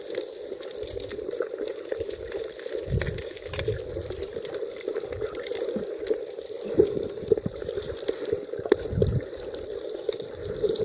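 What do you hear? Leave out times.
Muffled sea water heard underwater: a steady swishing wash with irregular low thumps and scattered sharp clicks.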